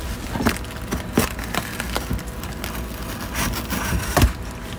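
Cardboard shipping box being handled and opened by hand: low scraping and rustling with scattered sharp knocks, the two loudest about a second in and near the end.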